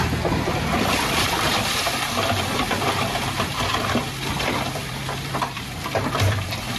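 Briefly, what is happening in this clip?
Dump truck engine running as the hydraulic bed tips up and its load of rocks slides out, with many sharp rock clatters.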